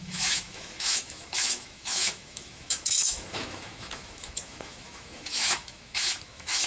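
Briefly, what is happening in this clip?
Mandau blades slicing through sheets of paper.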